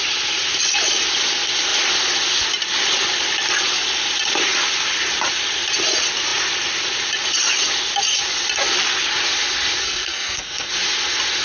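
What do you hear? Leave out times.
Turkey wings and pigtails sizzling in a pot, a steady frying hiss broken by scattered sharp clicks and knocks.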